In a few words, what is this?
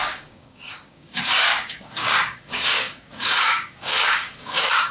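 kinetic sand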